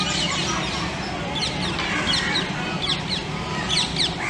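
Many small birds chirping, a busy run of short, quick falling notes, over a steady low background hum.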